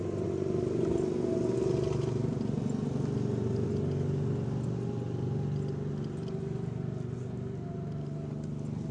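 Electric trike riding along a road: steady rumble of tyres and wind, with a faint whine that rises and falls and small rattling clicks from loose parts.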